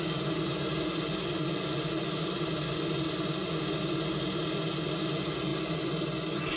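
Automatic car wash machinery running: a steady mechanical drone and rumble, with a higher hiss joining near the end.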